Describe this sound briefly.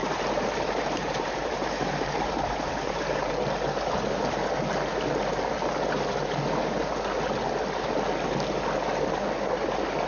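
Water rushing and swirling steadily in a whirlpool.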